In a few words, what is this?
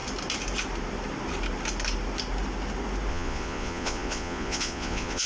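handling noise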